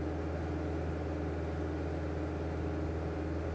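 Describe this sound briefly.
Engine driving an antique Belsaw circle sawmill, running at a steady speed.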